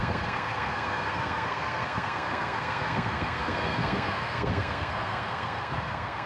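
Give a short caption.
Diesel engine of a semi tractor-trailer running steadily with road noise as it passes on the highway.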